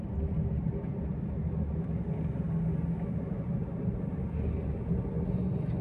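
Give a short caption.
A car being driven, heard from inside the cabin: a steady, low engine and road rumble.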